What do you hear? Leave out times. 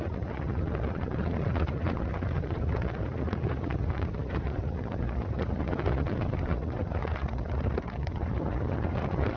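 Motorcycle engine running steadily while riding at road speed, with heavy wind buffeting the microphone.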